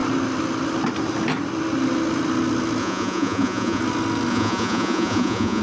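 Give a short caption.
Caterpillar 312BL hydraulic excavator's diesel engine running steadily.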